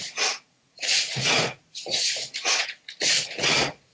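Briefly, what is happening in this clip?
A karate practitioner's sharp breaths and gi rustling as he works through movements.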